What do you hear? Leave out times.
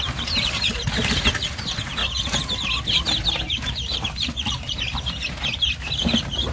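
A brood of Korean native chicken chicks peeping steadily in quick, high chirps, with scattered light taps and rustles as they peck at napa cabbage leaves on a paper-covered floor.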